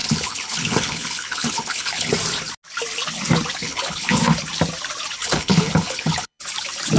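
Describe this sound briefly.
Water splashing and trickling, with irregular sloshes and small knocks.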